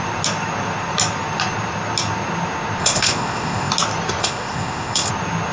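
Computer mouse clicking: about a dozen faint single clicks at irregular intervals, some in quick pairs.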